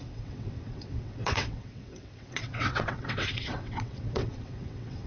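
Hands handling an iPad in a plastic trifold case with an Apple Pencil: a sharp click about one and a half seconds in, some rubbing and rustling of the case, and a second click near the end.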